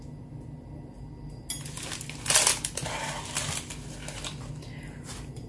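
Crinkling and rustling handling noise with a few light knocks, starting suddenly about one and a half seconds in and loudest soon after. Before it there is only a faint steady room hum.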